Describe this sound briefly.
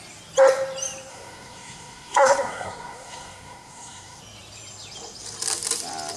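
Domestic fowl calling.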